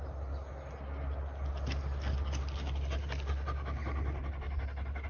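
A dog panting, with a run of light clicks and scratches about one and a half seconds in.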